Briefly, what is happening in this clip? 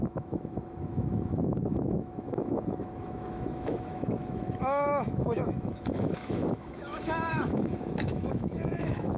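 Hooked seabass splashing and thrashing at the water's surface beside the boat as it is brought into a landing net, over steady wind and water noise with a faint steady hum underneath.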